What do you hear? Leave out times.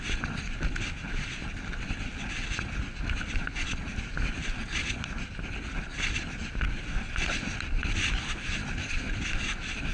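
Wind and handling noise from a camera carried along a woodland trail: a steady rumble and hiss with many small irregular knocks and rustles.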